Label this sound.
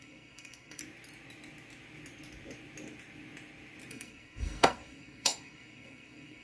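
tool handling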